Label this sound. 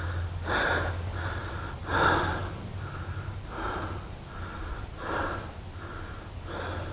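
breathing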